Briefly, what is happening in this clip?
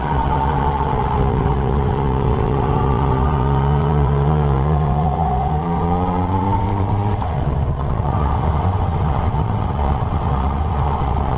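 Yamaha motorcycle engine running while being ridden.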